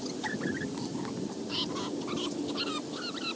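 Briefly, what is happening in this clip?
Dog whining and yipping in many short, high, bending cries.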